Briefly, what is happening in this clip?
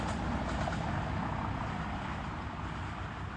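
Test train hauled by two Class 37 diesel locomotives with English Electric V12 engines, crossing a steel lattice viaduct.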